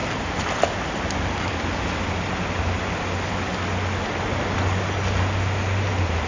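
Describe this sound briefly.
Steady outdoor background noise: an even hiss over a low hum.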